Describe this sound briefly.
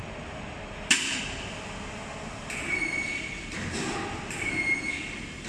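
Vertical rubber injection molding machine running in a workshop.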